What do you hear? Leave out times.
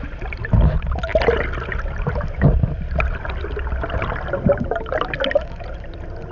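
Sea water sloshing and gurgling around a GoPro held just under the surface, heard muffled through its waterproof housing, with irregular sharp knocks and splashes.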